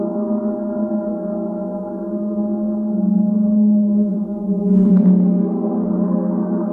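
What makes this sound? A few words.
gong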